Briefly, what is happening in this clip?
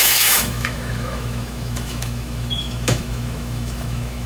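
Airbrush blowing cold air to dry the paint on the lure.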